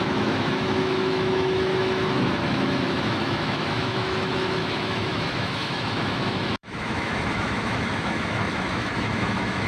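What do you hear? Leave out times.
Jiulong horizontal grinder shredding branches into wood chips.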